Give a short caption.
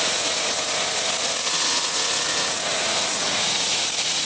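Petrol brush cutter running at high speed while cutting grass, its engine note wavering slightly up and down as the load changes.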